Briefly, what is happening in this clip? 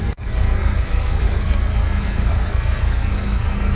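A motor vehicle's engine idling, a steady low rumble with a faint hum.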